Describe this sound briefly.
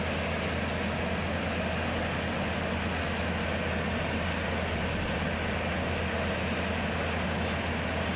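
Kubota DR120 crawler combine harvester running close by while harvesting rice: a loud, steady drone of engine and machinery with a strong low hum, unchanging throughout.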